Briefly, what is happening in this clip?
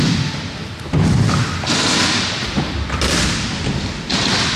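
Scooter wheels and decks thudding and rolling across wooden skatepark ramps, several knocks with echoing tails.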